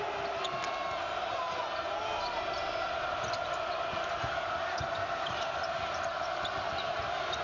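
Arena crowd din during live basketball play, with a basketball bouncing on the hardwood court and a few short sneaker squeaks about a half to two and a half seconds in.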